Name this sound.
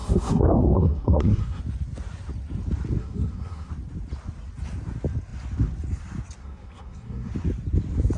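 golf club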